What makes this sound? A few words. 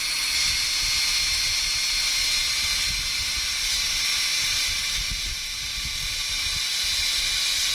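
cordless drill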